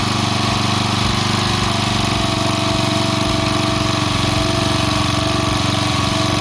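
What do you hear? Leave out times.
Small four-stroke generator engine running steadily.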